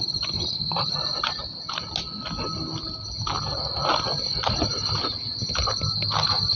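Insects droning on one steady high note, with irregular crunching footsteps on the track ballast.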